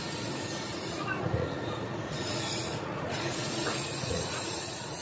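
Steady workshop machinery noise, an even rumbling hiss with no clear beat, whose high part thins out briefly twice near the middle.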